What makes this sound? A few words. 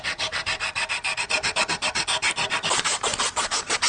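drill and sandpaper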